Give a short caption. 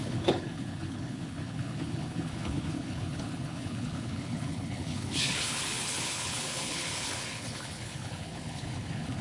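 Gas hob burners running with a steady low roar under pots of simmering food, with a few light clinks of metal pots.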